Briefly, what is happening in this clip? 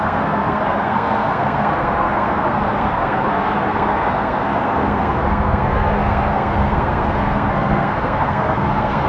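Steady highway traffic noise from semi trucks and cars.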